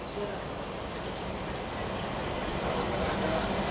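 Steady mechanical rumble with a low hum, growing a little louder.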